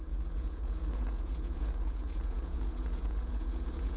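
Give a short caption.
Motorcycle engine running steadily at cruising speed, with tyres rolling over an open steel-grate bridge deck and heavy wind rumble on the microphone.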